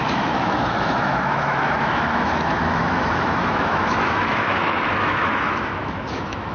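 A car driving past on the road: its tyre and engine noise swells over several seconds and fades about five and a half seconds in.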